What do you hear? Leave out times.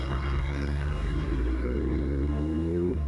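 Motorcycle engine under way.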